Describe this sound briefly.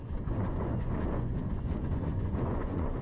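Running footsteps on gravel and a sandy path, with wind rumbling on a head-mounted action camera's microphone.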